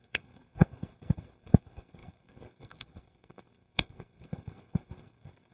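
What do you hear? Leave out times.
Close-miked eating: chewing and mouth sounds, with irregular light clicks of a metal spoon scooping against a ceramic bowl of rice.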